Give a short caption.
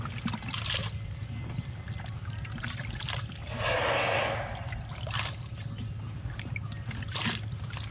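Water splashing and trickling in a muddy fish tank where a plastic bucket is dipped.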